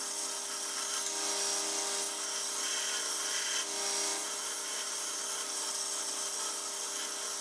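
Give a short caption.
2x72 belt grinder running steadily while the steel jaws of a hand vise are pressed against the belt and ground back to bare metal. The grinder gives a steady hum under a hiss of abrasive on steel.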